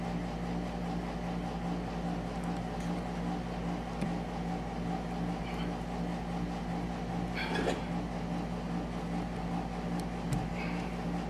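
Steady mechanical hum throughout, with a few faint clicks and a brief scrape about seven and a half seconds in as electrical cable wires are handled and stripped with a wire stripper.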